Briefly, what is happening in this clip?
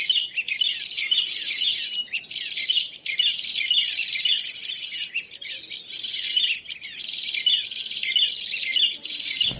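Bird-lure recording of many small birds chirping busily ("suara burung ribut"), played from an MP3 player to draw birds to lime sticks.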